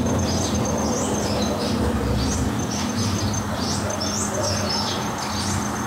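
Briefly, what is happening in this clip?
Small birds chirping: many short, falling high notes scattered throughout, over a steady, pulsing high-pitched insect trill.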